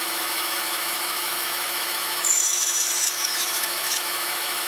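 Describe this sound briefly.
Bandsaw running with a steady hum, its blade cutting walnut in short relief cuts.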